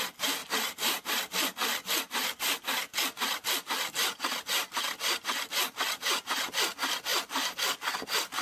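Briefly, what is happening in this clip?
A wooden-framed bucksaw cutting through a dead pine log by hand, with fast, even back-and-forth rasping strokes.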